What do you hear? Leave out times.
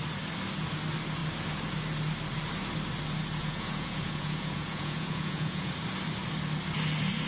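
Computerised hook-and-eye tape sewing machines with Juki sewing heads and vibratory bowl feeders running, a steady mechanical hum.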